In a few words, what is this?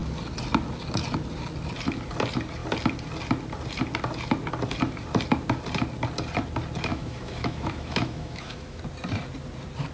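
spoon stirring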